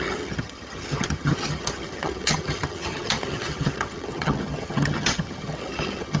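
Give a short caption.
Screwdriver backing screws out of the exit sign's housing: scattered small clicks and scrapes at irregular intervals.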